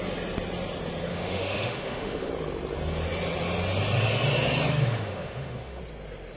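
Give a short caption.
Toyota Hilux pickup's engine revving under load as it ploughs through deep snow, with its tyres churning snow.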